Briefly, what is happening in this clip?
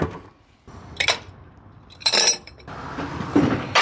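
Scattered clinks and knocks of small cut steel spacers and hand tools being handled and carried.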